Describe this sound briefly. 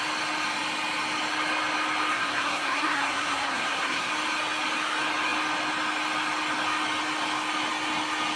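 Handheld electric heat gun running steadily, its fan blowing hot air with a steady hum, while it shrinks a plastic bottle onto a battery pack. A few faint low bumps.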